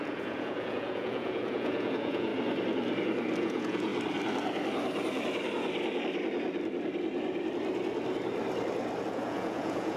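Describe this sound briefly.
Lionel O-gauge model trains running on three-rail track: a steady rumble of metal wheels rolling on the rails.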